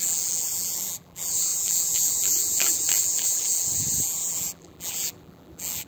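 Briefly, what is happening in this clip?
Aerosol spray paint can hissing.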